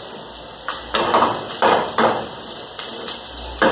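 A utensil scraping a glass mixing bowl in several short strokes, emptying it into a frying pan: a cluster of strokes from about a second in to just past two seconds, and one more near the end.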